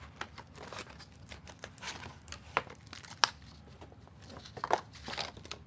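Slotted cardboard insert pieces being handled and laid down in a board-game box: light scraping and rustling of card with a few sharp taps, the loudest about three seconds in.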